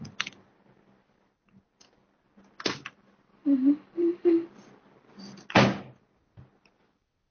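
Scattered thumps and knocks in a small room, the loudest about two and a half and five and a half seconds in, with a few short voice sounds between three and a half and four and a half seconds in.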